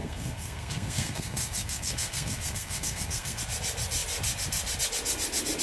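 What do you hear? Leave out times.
Sandpaper rubbed back and forth by hand over a car's painted body panel in fast, even strokes, pausing briefly a couple of times.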